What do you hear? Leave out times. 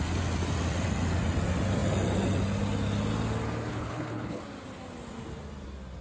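Diesel engines of a JCB backhoe loader and tipper trucks working under load, the engine note rising and falling as they rev.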